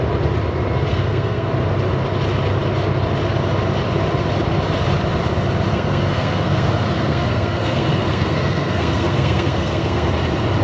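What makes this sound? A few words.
aircraft engine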